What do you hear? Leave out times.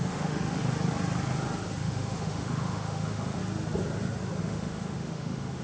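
Steady low engine rumble with a light hiss over it, with no clear single knocks or calls.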